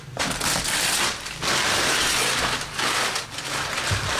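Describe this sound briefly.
Brown wrapping paper being pulled off a cardboard box and crumpled by hand, crackling in bouts.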